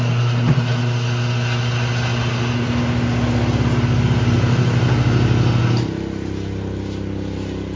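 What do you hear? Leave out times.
Electric motor of tire-shop machinery running.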